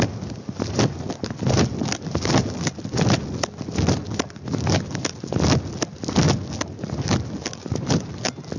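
Irregular knocking and flapping, roughly two or three a second, over a rumble of wind: a phone duct-taped to a flying kite, its microphone buffeted by the wind.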